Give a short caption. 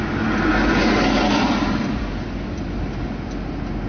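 Road traffic.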